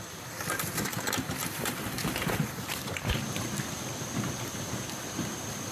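A quick run of hard knocks and clatters that starts about half a second in and lasts some three seconds, then gives way to a quieter steady rustle.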